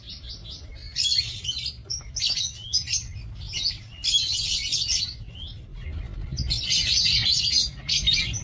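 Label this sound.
lovebird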